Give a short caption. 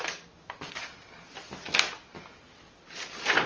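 Diamond painting canvas and its plastic protective film being handled and smoothed down by hand: irregular rustling, rubbing and crinkling, with a few louder crinkles along the way.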